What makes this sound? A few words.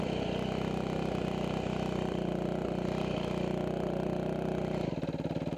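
dirt bike engine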